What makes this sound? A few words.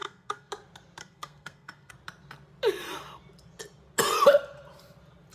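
human voice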